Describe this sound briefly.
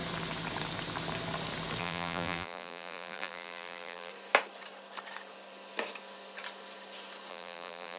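Pieces of yeast-free dough deep-frying in hot oil in a pan: a steady bubbling sizzle scattered with sharp crackles.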